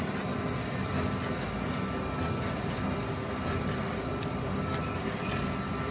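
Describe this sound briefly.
Steady mechanical drone of foundry machinery running, with a low hum and a few faint light clinks of metal.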